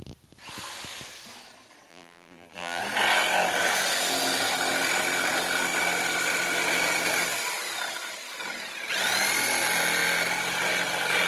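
Ryobi variable-speed jigsaw with a 4.8-amp motor starts up about two and a half seconds in and saws through a wooden board with a steady motor whine, cutting easily. It eases off about seven and a half seconds in, then speeds back up with a rising whine.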